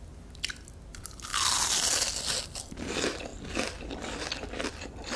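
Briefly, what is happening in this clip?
Crunching bites into panko-breaded fried shrimp, with crisp crackling chewing between bites.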